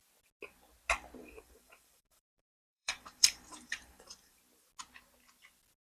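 Close-miked chewing of boiled chicken: wet mouth clicks and smacks in three short clusters, about half a second in, about three seconds in and about five seconds in, with silence between.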